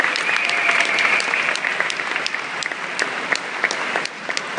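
Audience applauding, the clapping thinning out and growing quieter near the end.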